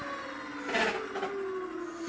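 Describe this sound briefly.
Electric scooter hub motor whining as the wheel spins free, its pitch falling slowly as it winds down.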